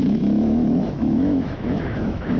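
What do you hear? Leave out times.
Yamaha YZ250F's four-stroke single-cylinder engine heard on board, opening up on the throttle and dropping back off over and over. Scattered clatter and knocks come from the bike over rough ground.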